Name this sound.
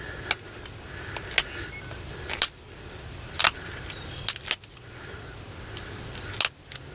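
flintknapping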